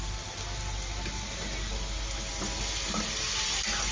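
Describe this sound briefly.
Pork, green beans and potatoes sizzling in soy sauce in a metal wok as a metal spatula stirs and tosses them. The sizzle is steady.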